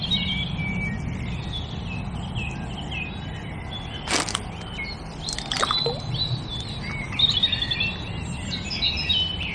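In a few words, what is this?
birds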